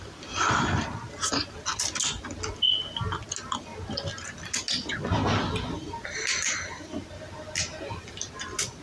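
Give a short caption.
Snow crab leg shells cracking and snapping by hand in many sharp clicks, with chewing of the crab meat between them.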